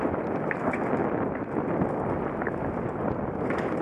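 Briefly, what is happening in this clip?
Mountain bike ridden fast down a dirt singletrack: a steady rush of tyre noise and wind buffeting the microphone, with scattered small clicks and rattles from the bike over the rough trail.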